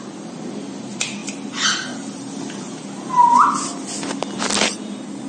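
One short, clear whistle that holds steady and then rises sharply at its end, among a few light clicks and brief rustling bursts.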